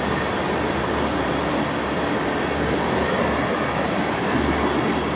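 Freight train of tank cars rolling past at speed: a steady, even noise of wheels on rail.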